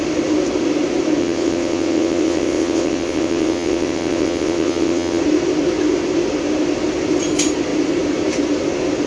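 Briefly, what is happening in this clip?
TIG welding a small steel tab.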